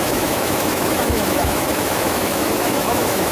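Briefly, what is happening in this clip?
Heavy rain pouring down steadily, an even hiss of falling water.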